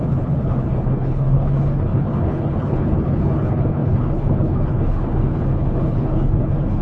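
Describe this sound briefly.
Diesel truck engine held at raised revs on the accelerator to build air-brake pressure up to governor cutoff, a steady loud roaring.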